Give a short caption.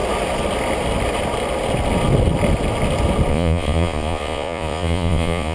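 Wind buffeting the microphone and tyre and road rumble from a bicycle riding in city traffic, with car engines running close by.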